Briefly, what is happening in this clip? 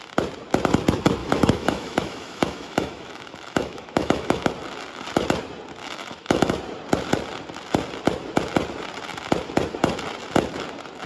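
Fireworks going off in rapid, dense strings of bangs and crackles.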